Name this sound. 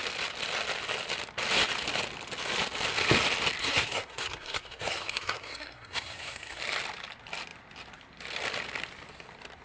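plastic bag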